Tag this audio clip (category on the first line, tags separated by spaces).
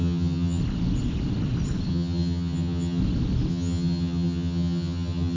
Soundscapes > Nature
phenological-recording data-to-sound nature natural-soundscape artistic-intervention soundscape Dendrophone field-recording modified-soundscape alice-holt-forest weather-data raspberry-pi sound-installation